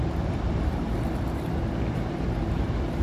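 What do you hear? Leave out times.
Steady low drone of a passing inland cargo ship's diesel engine, with a few constant hum tones, mixed with wind noise.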